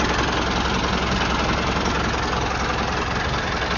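Engine idling steadily with a fast, even knocking beat.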